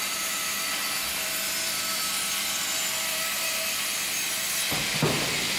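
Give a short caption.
Sawmill machinery running: a FİMAKSAN Fİ.120/HDG hydraulic vertical log band saw and Fİ.130/UHKD-3 remote-controlled log carriage, a continuous loud mechanical noise.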